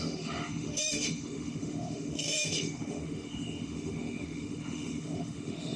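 Sarus cranes giving three short, loud, pulsing calls about a second apart, over a steady low hum.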